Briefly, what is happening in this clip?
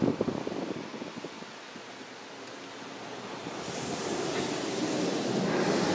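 A PDQ LaserWash 360 touchless car wash arm spraying water onto the car, heard from inside the cabin.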